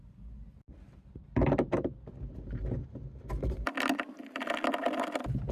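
A screwdriver working the screw of an Audi S3 8L sun visor's mounting clip at the headliner: irregular clicks, scrapes and rattles of metal and plastic, beginning about a second in and coming thickest toward the end.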